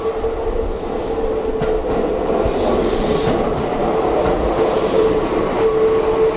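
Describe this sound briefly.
Keihan electric commuter train pulling into the station and coming to a stand, with a steady high whine over the running noise.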